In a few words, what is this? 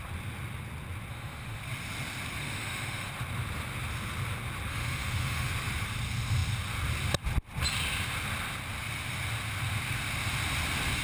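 wind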